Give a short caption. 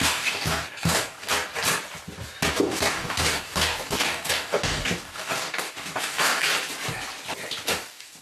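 Hammer and pry bar chipping out a water-swollen chipboard floor that breaks away in little tiny chunks.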